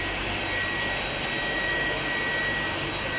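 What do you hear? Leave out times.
Steady running noise of factory machinery in a membrane keypad print shop: a low hum with a thin high whine that comes and goes.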